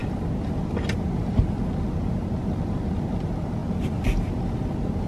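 Steady low hum of background noise inside a parked car, with a few faint clicks and a soft knock as a cookie is handled and eaten.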